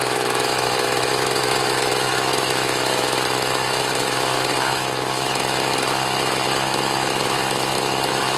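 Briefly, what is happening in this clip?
O.S. 120AX Special model-airplane glow (nitro) engine swinging an APC 16x8 propeller. It starts from an electric starter and settles into a steady idle.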